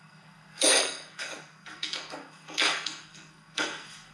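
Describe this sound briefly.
Hand tools clinking and knocking against metal in irregular strokes.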